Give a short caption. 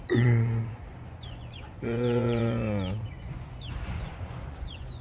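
Baby chicks peeping steadily, a quick series of short falling peeps.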